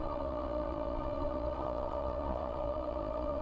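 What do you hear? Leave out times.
E-bike electric motor whining at a steady pitch while cruising at about 32 mph, over a continuous low rumble of wind on the microphone.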